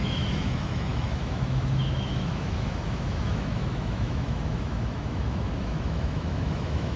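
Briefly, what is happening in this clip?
Steady rumble of city road traffic.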